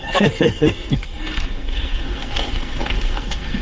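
A man's short laugh, a few quick chuckles in the first second, then only a low steady background hum.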